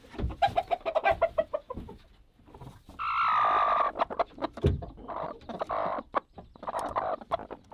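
Roosting chickens clucking and squawking, with one long, loud call about three seconds in. The calls cut off suddenly just before the end.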